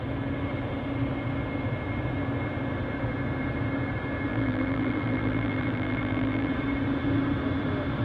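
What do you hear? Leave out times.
Boeing 777-300ER's two GE90-115B turbofan engines running at low power as the jet taxis to line up: a steady jet whine over a low rumble.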